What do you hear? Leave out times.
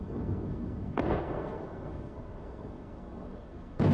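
Three aerial firework shell bangs.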